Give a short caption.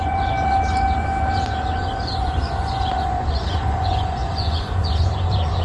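Federal Signal 2001-SRNB-130 rotating outdoor warning siren sounding a steady wail.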